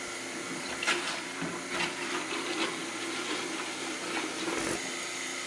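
Milking machine's vacuum pump running steadily while hot sanitizing water and air are sucked from a bucket through the claw and teat cups. The sucking comes through as irregular surges over the pump's hum, as the claw is bounced to agitate the water.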